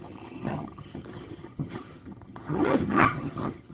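Zipper on a fabric bowling bag being pulled along a compartment, in a short pull about half a second in and a longer, louder one near the end.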